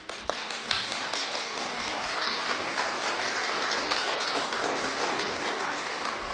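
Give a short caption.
Audience applauding.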